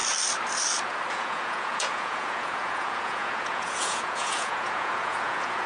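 Short scratchy strokes of a pencil and a steel framing square being drawn and slid over a wooden log seat, with a single tick about one and a half seconds in, over a steady background hiss.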